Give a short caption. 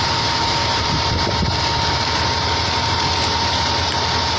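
Heavy diesel engine running steadily at low speed.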